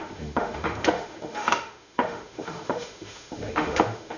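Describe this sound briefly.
A spatula stirring and scraping sliced onions, ginger and garlic as they fry in oil in a pan, in quick repeated strokes over a low sizzle.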